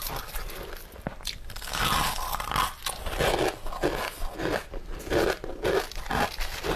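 Crunching and chewing of mouthfuls of crushed ice, a rapid, irregular run of crunches, with fingers scooping into the bowl of ice.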